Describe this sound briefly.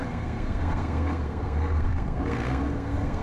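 Single-cylinder off-road engines revving up and down. The loudest is the camera's own machine, with a Honda 250 dirt bike running just ahead, and there are occasional short knocks from the ride.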